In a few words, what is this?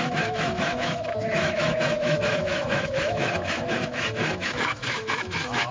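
hand saw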